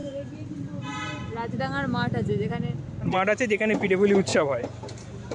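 A vehicle horn sounds once, a steady tone lasting under a second, about half a second in, over the running engine of a passing vehicle in street traffic.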